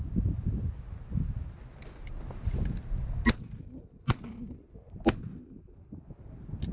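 Three sharp shotgun shots in quick succession about three and a half seconds in, under a second apart, fired at crows, with wind rumbling on the microphone throughout. Two fainter clicks follow near the end.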